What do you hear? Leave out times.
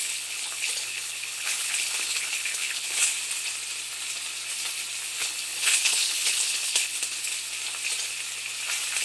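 A steady crackling sizzle with a few louder swells of crackle, over a low steady hum.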